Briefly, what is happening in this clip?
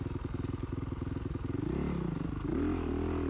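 Motocross motorcycle engines revving, their pitch rising and falling over and over without a break.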